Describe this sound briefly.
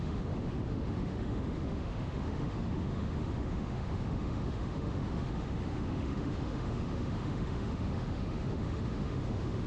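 Steady noise of a car driving at a constant pace: continuous road, engine and wind noise with no letup, mostly low-pitched, with a faint steady whine above it.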